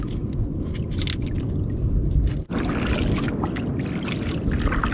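Sea water lapping and sloshing against the hull of a small wooden outrigger boat, with scattered small splashes and drips.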